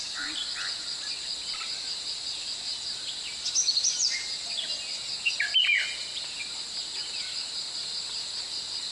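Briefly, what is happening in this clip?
Wild forest ambience at a lake: a steady high insect drone.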